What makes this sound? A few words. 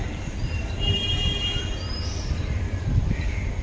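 crow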